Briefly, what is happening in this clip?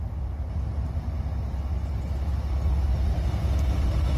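Amtrak passenger train hauled by GE P42DC diesel locomotives passing close by: diesel engine rumble and wheels running on the rails.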